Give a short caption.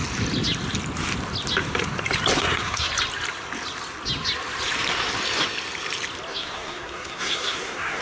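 Water trickling and splashing onto garden soil as plants are watered.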